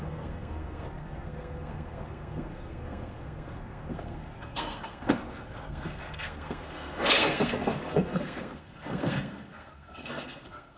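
A low steady hum, then a run of knocks and clattering, loudest about six and a half to seven and a half seconds in, as a shotgun is grabbed and handled among loose shells on wooden floorboards.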